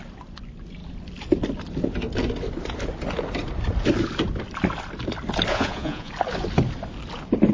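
A hooked snook being landed by hand into a kayak: irregular splashing and knocks against the hull, starting about a second in, over low wind noise.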